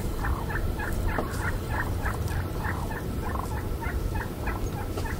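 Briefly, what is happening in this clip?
Wild turkey calling.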